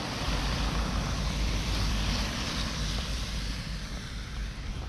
Soundscapes > Urban
Car with studded tires recorded on phone